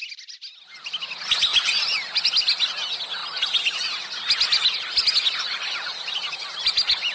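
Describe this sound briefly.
A flock of whistling ducks giving their mating-season calls: a dense, continuous chorus of many high, thin whistled chirps.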